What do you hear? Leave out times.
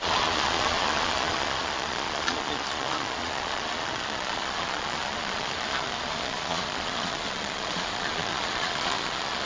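Water rushing steadily through a laboratory flume: an even, continuous noise of turbulent flow.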